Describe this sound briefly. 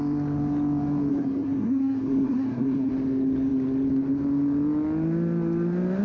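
Snowmobile engine running under throttle, holding a steady pitch.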